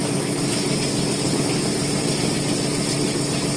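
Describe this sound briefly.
Longline hauler and boat machinery running with a steady hum, with scattered sharp clicks and knocks as the line comes aboard.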